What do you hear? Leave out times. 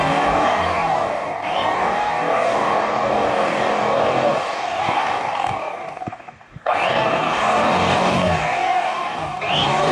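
Electric fillet knife running as it cuts and skins crappie fillets: a steady motor buzz whose pitch rises several times as the blades pick up speed.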